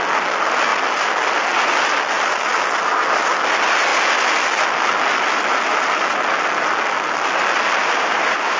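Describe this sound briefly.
Steady rush of airflow and engine noise aboard a weight-shift microlight trike in flight, loud and unchanging, with wind buffeting the microphone.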